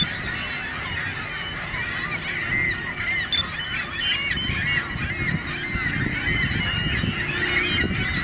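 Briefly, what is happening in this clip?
A large flock of gulls calling, many short overlapping cries that never let up, over a steady low rumble.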